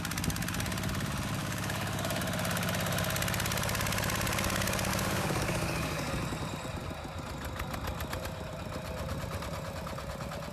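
Kubota RT140 walking tractor's single-cylinder diesel engine chugging under load as it hauls a trailer of rice sacks. It is loudest about halfway through as it passes close, then fades off.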